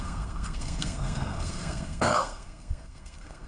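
A person gives one short, sharp cough or throat-clear about two seconds in, the loudest sound here, over the scuff of footsteps on a dirt road.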